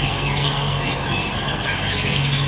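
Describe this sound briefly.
Outdoor ambience: many small birds chirping.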